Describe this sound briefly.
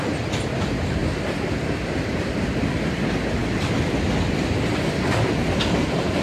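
Freight train of tank cars rolling past at a grade crossing: a steady rumble with wheel clatter.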